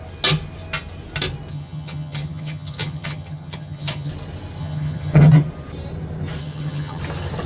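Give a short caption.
A fork clinks against a steel pot and a metal colander in a stainless-steel sink.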